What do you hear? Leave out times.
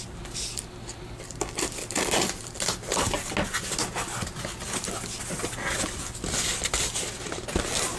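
Cardboard boxes and their packaging being handled and opened: irregular scraping, rustling and tearing in short bursts.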